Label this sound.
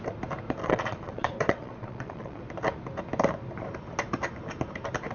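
wire rod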